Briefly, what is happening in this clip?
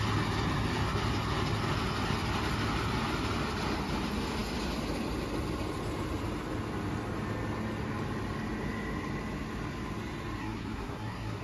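Bizon Z056 Super combine harvester running steadily under load while harvesting grain, the drone of its SW-400 six-cylinder diesel engine mixed with the noise of the threshing machinery.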